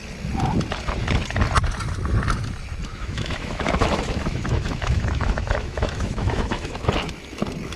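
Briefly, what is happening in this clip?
Mountain bike descending a rough dirt trail at speed: tyres on dirt and roots, the bike rattling and clattering over bumps in many quick knocks, over a constant low rumble.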